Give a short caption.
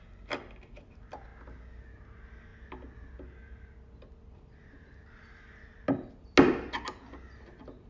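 Hammer tapping on a screwdriver to knock small retaining clips down onto threaded studs under a van's sill. A few light clicks come first.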